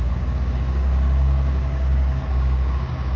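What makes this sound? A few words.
tram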